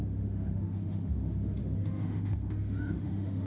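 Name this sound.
car engine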